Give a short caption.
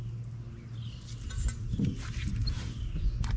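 Rustling and knocking of fishing gear being handled on a boat deck.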